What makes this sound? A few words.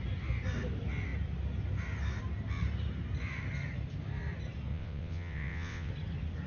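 crow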